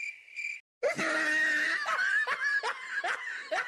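Cricket chirping, a high steady pulse about twice a second, cuts off; about a second later loud laughter breaks in and carries on as a rapid run of short rising bursts.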